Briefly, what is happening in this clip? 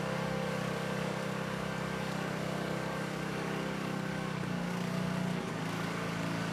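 Brand-new Honda GX200 single-cylinder four-stroke engine running steadily on its first run.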